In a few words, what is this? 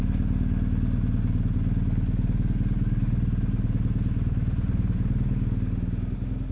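motorcycle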